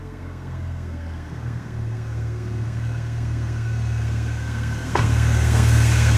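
A car driving slowly across a level crossing and passing close: its engine rumble grows steadily louder, a single sharp knock comes about five seconds in, and the tyre hiss is loudest near the end.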